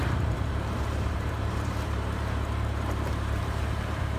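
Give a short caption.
Steady low rumble of a vehicle riding along a road.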